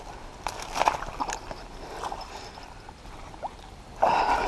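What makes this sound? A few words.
fish splash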